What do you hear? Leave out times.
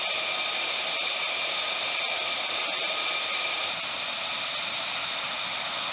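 An F-35's Pratt & Whitney F135 jet engine running at ground idle: a loud, steady high-pitched whine over a rushing roar.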